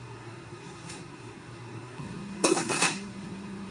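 Aluminium cooking pot and its lid clattering as the lid is set on, a short metallic clatter about two and a half seconds in, after quieter handling knocks at the pot.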